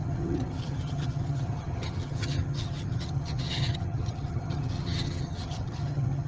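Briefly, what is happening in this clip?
Crochet hook working yarn: faint, irregular scratching and light clicks as stitches are pulled through, over a low steady hum.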